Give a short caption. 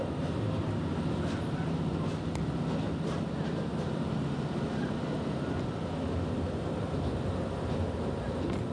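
Inside a KiHa 125 diesel railcar under way: a steady low diesel engine drone over the even rumble of wheels on rail.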